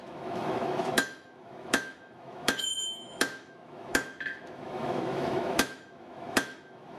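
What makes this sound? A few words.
forging hammer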